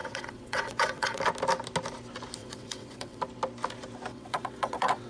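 Plastic nut being screwed by hand onto the threaded bottom of a plastic siphon through a plastic grow bed: irregular small clicks and rubbing of plastic on plastic, with a few louder knocks near the end as the tray is handled.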